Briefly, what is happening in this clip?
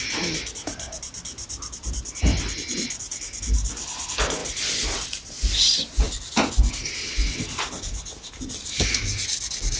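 Pencil scratching on paper in many short, quick strokes, faint and rhythmic in places, as lines and shading are drawn.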